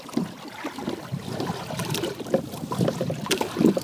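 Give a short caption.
Water lapping and splashing against the hulls of a Hobie Adventure Island sailing kayak-trimaran under way.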